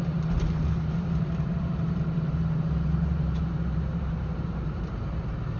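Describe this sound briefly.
Steady low engine and road hum of a car, heard from inside the cabin while driving.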